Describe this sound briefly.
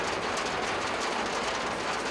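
Heavy rain drumming on the roof and windscreen of a vehicle cab: a steady dense hiss full of sharp drop hits.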